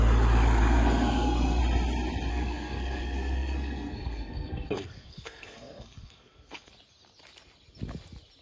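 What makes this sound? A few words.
car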